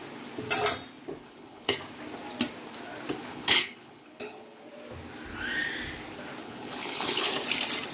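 Water poured from a vessel into a metal cooking pot of masala-coated soya chunks, splashing onto the food, in two spells, near the start and again near the end. Between the pours, sharp metal clinks as the skimmer ladle and vessel knock against the pot.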